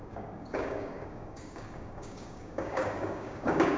八事 名古屋 CSquare 鐘
20 June 2010, 20:22